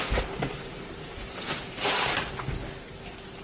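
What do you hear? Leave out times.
Soft rustling of a knit fabric shawl being handled and wrapped around the shoulders, in a few brief swishes.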